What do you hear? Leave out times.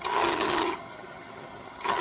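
A 3/8-inch bowl gouge cutting a spinning chestnut blank on a wood lathe, roughing it down.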